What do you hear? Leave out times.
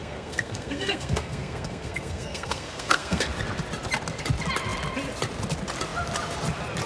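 Badminton rally: rackets strike the shuttlecock back and forth in sharp cracks at an irregular pace, with short shoe squeaks on the court over a steady arena crowd murmur.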